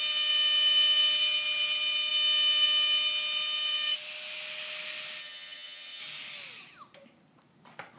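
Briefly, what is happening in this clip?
Foredom rotary tool engraving glass: a steady high whine, with louder, harsh high grinding in three long stretches and quieter running between.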